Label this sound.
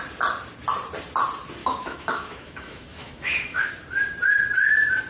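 whiteboard eraser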